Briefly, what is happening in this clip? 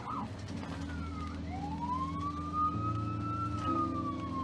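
Ambulance siren heard from inside the vehicle.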